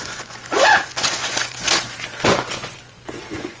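Crinkling and rustling as a silver makeup-brush pouch and other handbag contents are handled in irregular strokes, with one sharp click about two and a half seconds in.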